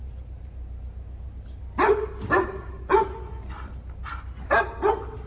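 A dog barking: three short barks about half a second apart starting two seconds in, then two more near the end, over a low steady hum.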